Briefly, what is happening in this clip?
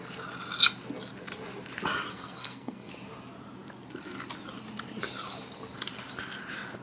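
Several people biting and chewing raw amla (Indian gooseberries) close to the microphone, with scattered crisp crunches of the firm fruit.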